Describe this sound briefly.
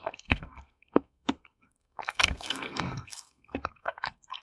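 Close-miked biting and chewing of a whole steamed Korean zucchini: moist clicks and crunches in bursts with short pauses.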